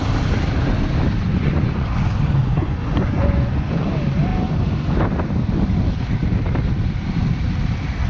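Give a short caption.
Royal Enfield motorcycle engine running under way down a mountain road, with wind rushing over the camera microphone.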